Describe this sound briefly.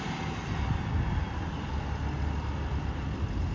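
Tractor and wheel loader engines running steadily at a distance.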